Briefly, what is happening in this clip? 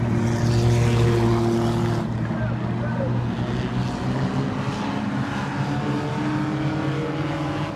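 A field of oval-track stock cars racing.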